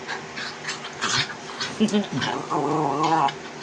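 Small dog play-growling during rough play with a person's hand, a wavering growl coming in the second half after a few short clicks.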